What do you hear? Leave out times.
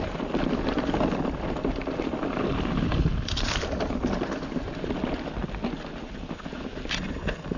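Mountain bike riding fast down a dirt singletrack: tyres rolling over dirt with a steady low rumble, and the bike rattling and knocking over bumps.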